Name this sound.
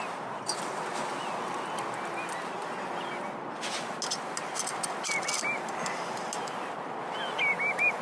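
water pouring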